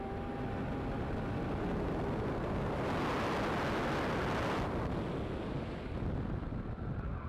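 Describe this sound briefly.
Toyota 2JZ straight-six with a large T78 single turbo, in a Nissan Silvia S15 being drifted: the engine runs loud at high revs, its pitch climbing and dropping again and again as the throttle is worked.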